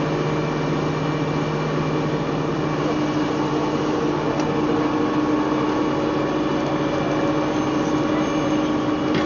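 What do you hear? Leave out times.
Steady hum of idling truck engines, a low drone with several constant tones over it.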